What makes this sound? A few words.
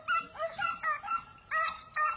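dog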